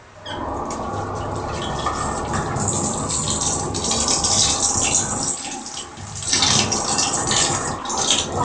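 Tap water running into a sink while a face is washed with the hands, with irregular splashing; the water sound steps up about half a second in.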